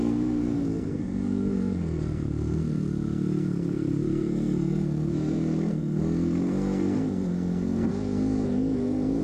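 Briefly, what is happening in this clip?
Kawasaki KLX140G's single-cylinder four-stroke engine running under way on a dirt trail, its pitch rising and falling over and over as the throttle opens and closes.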